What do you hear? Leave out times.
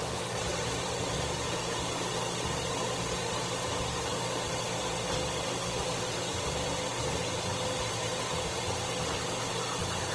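Bathroom ceiling exhaust fan running, a steady hum with a constant tone. A few small clicks stand out.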